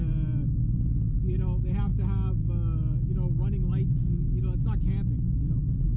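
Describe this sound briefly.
Steady low rumble of a Honda Civic's engine and tyres heard from inside the cabin while driving on the road, with a voice talking on and off over it.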